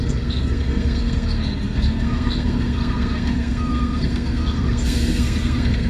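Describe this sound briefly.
Diesel engines of heavy earthmoving machines running and revving up and down.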